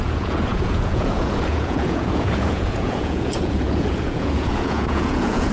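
Wind buffeting the microphone over the wash of sea waves against shore rocks, a steady rumbling noise. A short sharp click about three and a half seconds in.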